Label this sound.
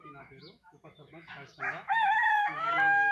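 rooster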